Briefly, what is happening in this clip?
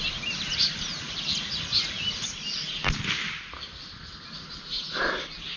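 Birds chirping.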